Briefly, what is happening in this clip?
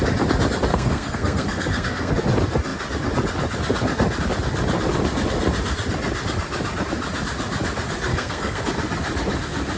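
Onboard sound of a train hauled by steam locomotive 5917, an NSW 59 class 2-8-2, heard at an open carriage window: a steady clatter and rumble of carriage wheels on the rails, mixed with the hiss of steam from the working locomotive ahead.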